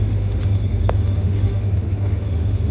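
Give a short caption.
A cat licking raw egg from a bowl: scattered faint wet clicks of its tongue, over a steady low rumble.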